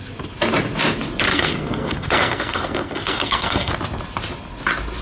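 A printed sheet of paper rustling and crackling as it is handled and turned, in irregular bursts, with a sharper click near the end.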